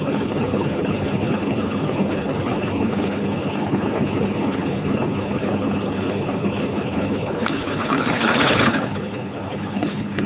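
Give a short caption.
Sewing machine running steadily while stitching free-motion embroidery on fabric held in a hoop.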